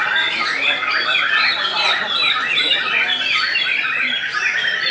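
White-rumped shama singing a fast, unbroken stream of short, varied notes.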